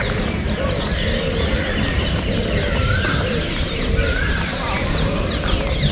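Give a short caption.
Many birds chirping at once, short calls overlapping.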